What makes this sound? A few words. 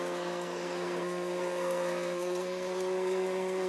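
toy vacuum cleaner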